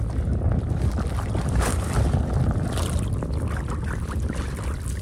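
Wind buffeting the microphone in a heavy, uneven rumble, with water sloshing and a few short splashes.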